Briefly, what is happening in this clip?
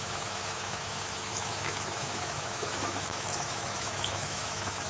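Irani onion samosas deep-frying in a pan of hot oil.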